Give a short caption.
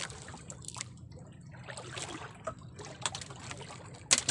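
Sea water lapping and trickling against the hull of a small boat, with a few short splashes or knocks at scattered moments.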